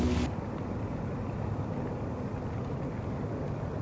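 Steady low rumble of wind and water around a kayak on open water, with no distinct events. It follows a brief hiss that cuts off sharply about half a second in.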